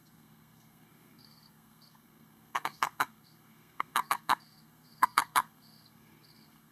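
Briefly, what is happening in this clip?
Male black-spectacled (Asian common) toad held in the hand, giving short sharp chirps in quick bursts of three or four, a few times over; this is the release call a male toad gives when grasped. Faint high cricket chirps repeat in the background.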